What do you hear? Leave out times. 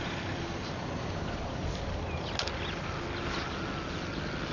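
Steady outdoor background noise on a grassy bank.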